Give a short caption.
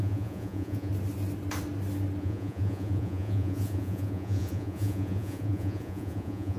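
Steady low electrical hum in a kitchen.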